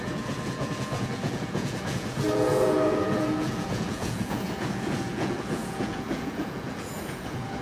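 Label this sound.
train horn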